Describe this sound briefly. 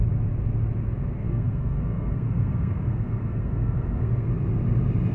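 Steady low road and engine rumble inside a moving car's cabin.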